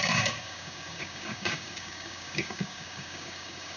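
Clicks and light knocks of a small circuit board being handled and turned over on a workbench: a sharp cluster at the start, then a few fainter, separate ticks.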